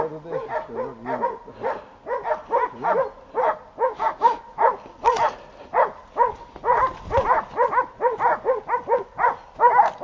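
Hunting dogs barking without a break, about three or four barks a second, baying a wild boar.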